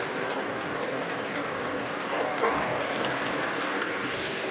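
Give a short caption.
Lionel O-scale model freight train rolling past on three-rail track: a steady rumble and clatter from the cars' wheels.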